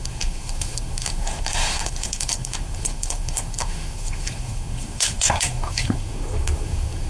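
Small metallic clicks and ticks from a precision screwdriver bit working the tiny screws out of a Benchmade Bugout pocketknife's handle and from the screws being handled. A short run of sharper, louder clicks comes a little past halfway.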